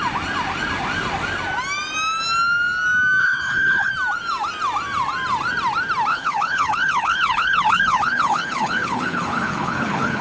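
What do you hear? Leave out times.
Two fire engines drive past without sirens, their noise swelling and fading in turn.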